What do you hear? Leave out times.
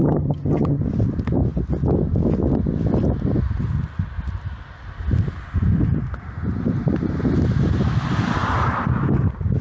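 Wind buffeting the microphone.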